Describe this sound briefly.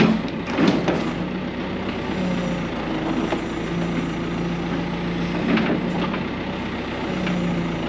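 Terex 760 backhoe loader's diesel engine running under working load, its pitch shifting as the arm and bucket move, with repeated crashes and clatter of wood and sheet-metal debris as a mobile home is torn down.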